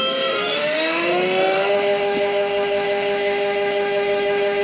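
RC boat's electric motor running on the bench, unloaded, after being throttled up to high: a whine that rises in pitch over the first two seconds, then holds steady at full speed, with a faint click about halfway through.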